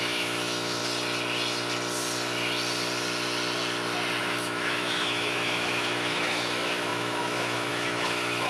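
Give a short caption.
Hot air rework station handpiece blowing steadily: a constant motor hum with a rush of hot air, playing over a phone's touch-screen glass to soften its adhesive.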